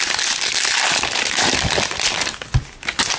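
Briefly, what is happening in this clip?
Foil wrappers of Panini Prizm trading card packs crinkling and tearing as packs are opened one after another.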